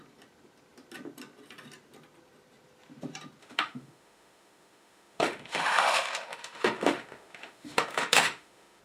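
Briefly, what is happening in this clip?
Bench disassembly of an antique amplifier in a wooden cabinet: the wooden case and panel knock and scrape as they are shifted and worked apart, with sharp clicks and clinks of small metal screws and hardware being handled and set down.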